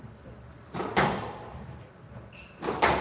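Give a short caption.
Squash ball being struck by racquets and smacking off the walls of a glass-walled court in a rally.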